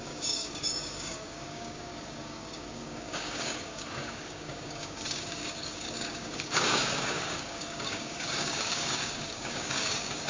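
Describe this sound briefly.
Hydraulic excavator's diesel engine running steadily while its attachment tears into a brick wall, with repeated crashes and rattles of falling brick and rubble.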